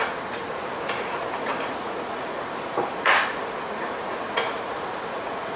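Light glass clicks and taps as a glass water pipe is handled, with one much louder sharp clink about three seconds in, over a steady low hiss.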